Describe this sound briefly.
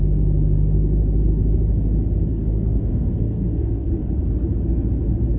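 1998 Volkswagen Passat 1.9 TDI's four-cylinder turbodiesel engine and tyres heard from inside the cabin while driving, a steady low rumble.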